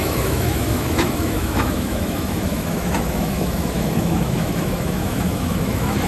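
Footsteps climbing metal checker-plate stair treads, a few light clanks over a loud, steady, low mechanical drone.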